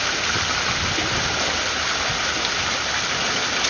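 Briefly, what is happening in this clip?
Hot-spring water spouting from a pipe on top of a boulder and splashing down the rock into the soaking pool: a steady rushing splash.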